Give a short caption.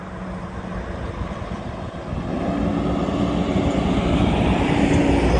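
Road traffic: cars driving past on a street, their engine and tyre noise swelling and fading away.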